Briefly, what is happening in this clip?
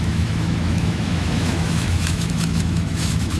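Knife sawing and scraping through a needlefish's innards to cut the gut free, a rubbing scrape with a few sharp clicks, over a steady low hum.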